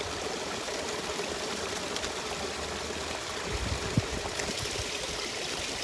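Small brook flowing: a steady, even rush and babble of running water.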